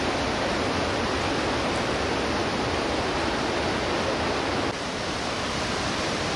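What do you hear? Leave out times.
Steady rushing of a fast mountain river, an even, continuous noise.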